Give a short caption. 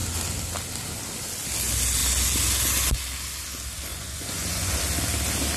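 Chicken thighs sizzling on a charcoal grill's grate as lemon juice is squeezed over them.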